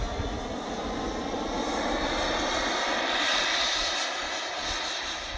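Radio-controlled model jet flying past: a steady engine rush with a faint hum of tones, easing off slightly in the last couple of seconds. Wind buffets the microphone underneath.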